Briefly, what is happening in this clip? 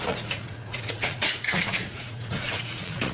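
Old calf skin banjo head being pulled and torn free of the pot after being scored with a razor blade: irregular sharp clicks, crackles and scraping. A low steady hum runs underneath.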